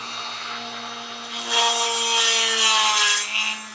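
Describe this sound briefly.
Handheld rotary tool running with a steady whine.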